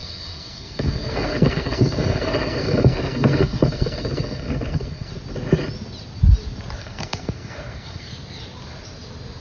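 Handling noise from the phone that is filming: rustling and irregular knocks as it is picked up and repositioned, a low thump about six and a half seconds in, and a couple of sharp clicks just after.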